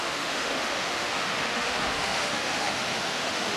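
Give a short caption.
Steady, even wash of distant surf on a rocky shore, with light wind.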